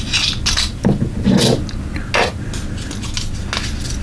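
Small plastic clicks and scrapes as a blue peg is pushed and twisted into a 3D-printed plastic puzzle box. There are several short, sharp sounds, the loudest about one and a half seconds in, then only faint handling ticks.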